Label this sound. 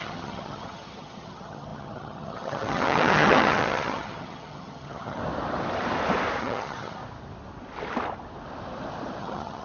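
ocean waves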